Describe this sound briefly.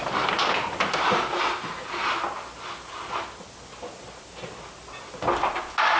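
Plastic sheeting rustling and crinkling as someone pushes through a framed wall opening, mixed with shuffling footsteps and knocks on the wood framing.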